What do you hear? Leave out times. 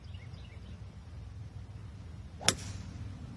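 A golf club striking a teed-up golf ball on a tee shot.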